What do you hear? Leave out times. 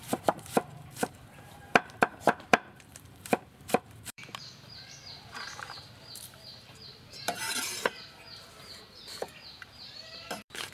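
Kitchen knife chopping spring onions and carrots on a round wooden chopping block.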